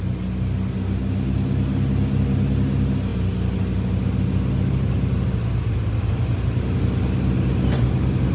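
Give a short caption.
Twin piston engines and propellers of a Britten-Norman Islander heard from inside the cockpit, running steadily with their pitch stepping down a few times as power comes off during the landing rollout.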